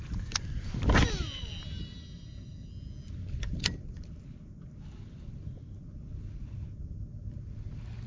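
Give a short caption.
Low steady hum of a bass boat's motor, stepping in pitch a couple of times, with scattered knocks and clicks on the boat.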